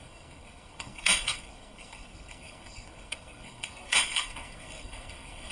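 A long-reach stapler driving two staples through a zine's spine, about three seconds apart. Each is a sharp clack followed by a lighter click.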